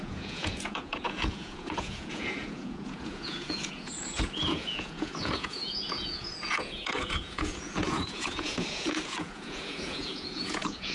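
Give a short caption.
Hand tools clicking and knocking on the hard plastic housing of a Dyson DC41 vacuum during its teardown, as a screwdriver works at the screws and tools are picked up and set down.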